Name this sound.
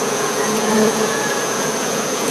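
honey bee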